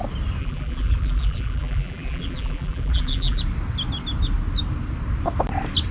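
Chickens and small birds calling over a steady low rumble. There are quick series of short high chirps midway and again near the end, and a brief lower chicken cluck at the start and shortly before the end.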